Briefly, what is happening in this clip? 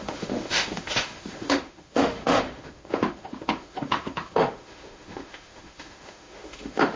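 Irregular clicks, taps and knocks as a small Weboost cell signal booster unit is pushed and worked against its wall mount overhead. It does not want to seat on the mount.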